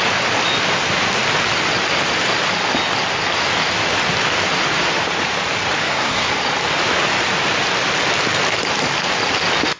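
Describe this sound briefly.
Steady rain falling on leaves, with a few sharper drips now and then.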